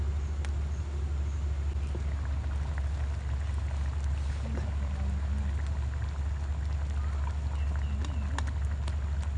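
Fish curry simmering in an open clay pot over a wood fire, with a few sharp crackles from the burning sticks. A steady low hum runs underneath.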